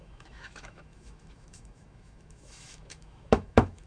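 Trading cards and plastic card holders handled on a table: faint rustling and sliding, then two sharp clicks about a third of a second apart near the end.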